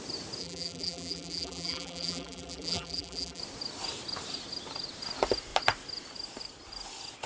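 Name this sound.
insect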